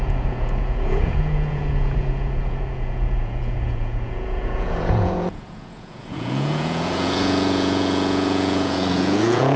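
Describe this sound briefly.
BMW X5 M and X6 M 4.4-litre twin-turbocharged V8 running hard.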